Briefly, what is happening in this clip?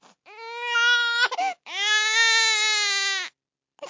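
Baby crying: three long, high-pitched cries with short breaks for breath between them.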